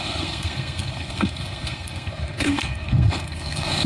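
A short-handled hoe chopping into dry, stony soil around a tree's root ball. There are sharp metal-on-earth strikes every second or so, two of them in quick succession past halfway, then a duller thud.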